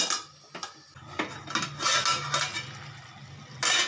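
Steel spoon clinking and scraping against a metal cooking pot of raw sago being stirred for boiling, a handful of separate clinks with a louder clank near the end.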